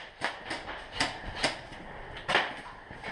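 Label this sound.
airsoft gun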